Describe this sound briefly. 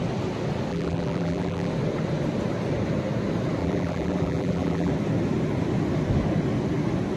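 Muddy rainy-season floodwater rushing and churning in white-water rapids over rocks: a steady, unbroken rush of water. Its tone shifts slightly a few times.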